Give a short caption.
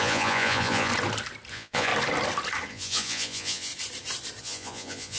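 Scouring sponge scrubbing the shells of small crabs in a basin of water: rough, scratchy rubbing strokes with a little splashing, coming in uneven stretches that stop abruptly several times.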